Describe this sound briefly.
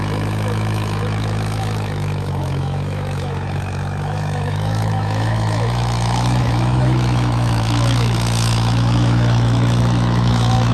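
A heavy engine running.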